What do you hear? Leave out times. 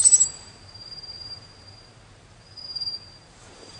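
Small songbirds calling: scattered high chirps.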